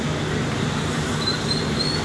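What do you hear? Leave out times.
Steady street traffic noise with a low engine hum running throughout.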